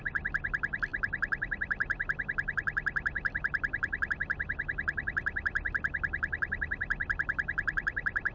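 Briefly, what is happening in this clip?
Uniden R3 radar detector sounding its Ka-band alert, a rapid, steady string of high-pitched beeps without a break. It signals Ka-band police radar detected at 34.6 GHz.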